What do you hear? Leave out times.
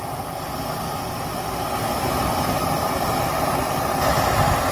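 Gas torch flame hissing steadily as it heats the exhaust pipe around a seized NOx sensor toward red heat.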